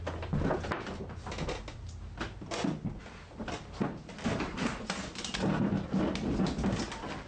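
Irregular knocks, clicks and rustling of someone moving through a cluttered room, bumping and shifting stacked household items.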